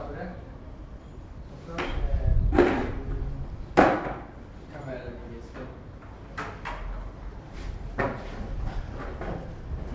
Rynek Kosciuszki, Bialystok, Poland - skaters